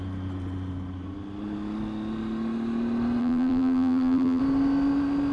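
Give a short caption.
Triumph Tiger 800 XCx's three-cylinder engine pulling the bike along a dirt road.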